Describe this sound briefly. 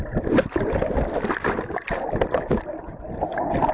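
Fast river water heard through a submerged camera: a muffled rushing and gurgling with many short knocks and bumps.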